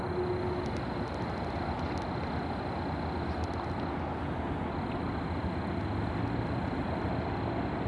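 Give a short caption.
Diesel freight locomotives approaching, their engine rumble growing steadily louder.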